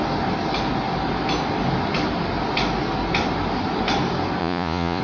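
Felt-tip marker drawing on a whiteboard: faint short ticks, unevenly spaced about one a second or a little faster, as the strokes are made. A faint steady hum lies under them.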